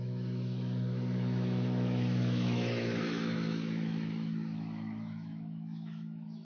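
A motor vehicle passing by: its engine grows louder to a peak about two and a half seconds in, drops in pitch as it goes past, then fades away, falling off abruptly near the end.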